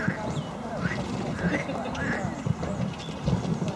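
Hoofbeats of a showjumping stallion cantering on a sand-and-gravel arena surface, a dull beat roughly every half second, with spectators chattering in the background.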